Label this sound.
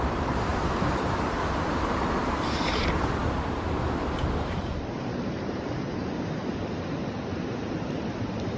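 river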